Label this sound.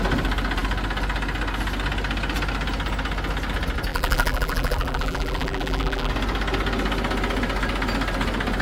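tractor engine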